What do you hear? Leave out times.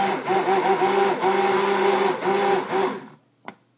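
Stick blender running in a crock of liquid-soap mixture being blended toward soap paste, its motor tone wavering with short dips.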